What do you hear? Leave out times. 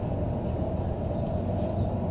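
Steady low rumble of a city bus's engine and tyres on the road, heard from inside the passenger cabin while it drives along.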